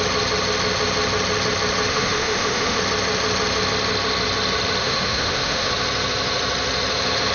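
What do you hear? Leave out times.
Vintage Singer sewing machines with direct-drive potted motors and gear drive (a 201-2 and a 15-91) running at speed with no fabric, one after the other.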